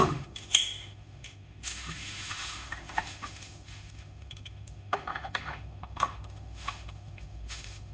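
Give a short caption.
Metal-on-metal clicks, taps and scrapes of slip-joint pliers and hand tools working the centre shaft and parts of an Alvey side-cast reel's metal backplate.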